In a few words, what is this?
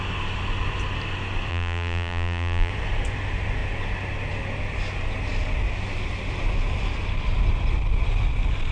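train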